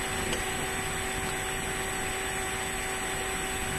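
Steady background hum and hiss of room tone, with faint steady whine tones and no distinct event.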